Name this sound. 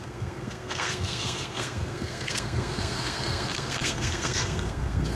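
room tone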